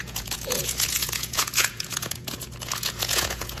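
Foil trading-card pack crinkling and tearing as it is peeled open by hand, a dense, irregular run of crackles.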